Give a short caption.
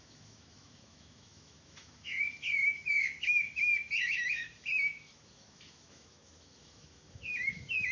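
Pale-breasted thrush (sabiá-barranqueira) singing four phrases of quick, repeated whistled notes.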